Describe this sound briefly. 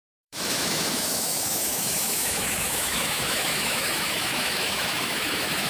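Small waterfall cascading over rocks: a steady rush of water.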